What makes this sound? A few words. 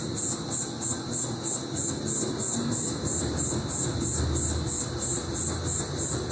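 cricket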